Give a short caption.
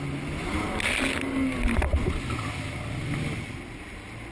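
Jet ski engine running under throttle.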